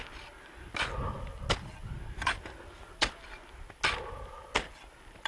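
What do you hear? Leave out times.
Winter climbing on snow and ice.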